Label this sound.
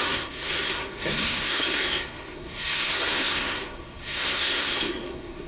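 belt drive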